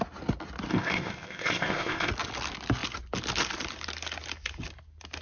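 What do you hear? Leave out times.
Packaging crinkling and tearing as an RC tank transmitter is unwrapped, broken by scattered clicks and knocks, with one sharp snap.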